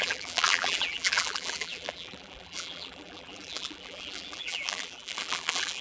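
Bare hands scooping and splashing in shallow muddy water in a hole in the ground, in a busy burst at the start and again near the end, quieter in between. Birds chirp faintly in the background.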